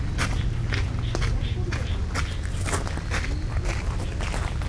Nishihama shore, Shugakuin Imperial Villa, Kjoto - with helicopter
Kyoto, Kyoto Prefecture, Japan, 1 November 2014, ~16:00